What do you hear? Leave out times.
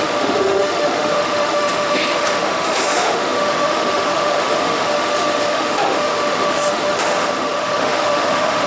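Steady hiss and hum of TIG welding equipment running while stainless steel spoons are tack-welded.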